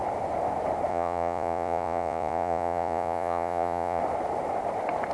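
Steady rush of a stony river flowing, an even noise without pauses, with a few faint clicks near the end.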